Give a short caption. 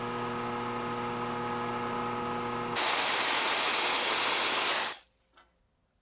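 Metal lathe running steadily while turning a small brass part, a motor hum with several held tones that steps up and down in level a few times.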